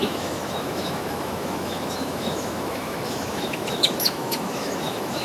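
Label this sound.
animal call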